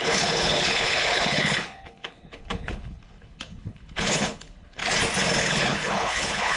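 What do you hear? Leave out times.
Milwaukee cordless drill boring through clamped steel angle. A few short trigger blips start it.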